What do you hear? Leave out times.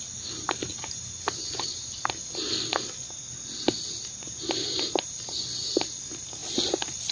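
Insects chirring steadily and high-pitched.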